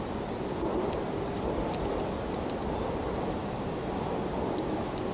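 Steady rushing outdoor noise, with a few faint sharp clicks, the clearest one shortly after the start.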